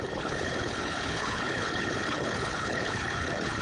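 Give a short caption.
Small two-stroke bicycle kit engine on a motorized tandem bicycle running while it is ridden along the road.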